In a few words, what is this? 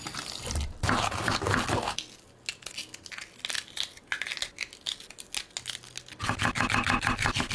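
food preparation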